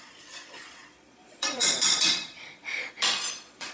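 Utensil clinking and clattering against a ceramic mug: a quick, loud cluster of clinks about halfway through, then a couple of softer knocks.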